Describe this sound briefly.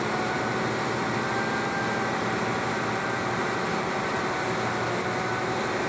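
Loud, steady machinery noise in a ship's engine room, with faint whining tones that waver slightly in pitch.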